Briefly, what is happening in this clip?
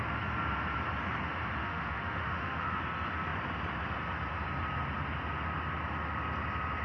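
Freight train's diesel locomotives running with a steady low rumble, joined by a faint high whine that slowly falls in pitch.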